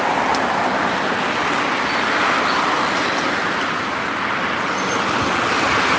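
Steady noise of road traffic, swelling and easing as vehicles pass.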